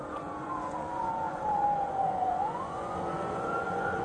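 Police car siren in wail mode, heard from inside the patrol car's cabin: one slow fall in pitch over about two and a half seconds, then a rise back up.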